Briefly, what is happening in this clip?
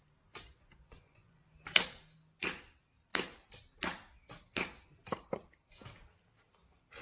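Club hammer striking a cold chisel into the mortar bed beneath lifted patio slabs.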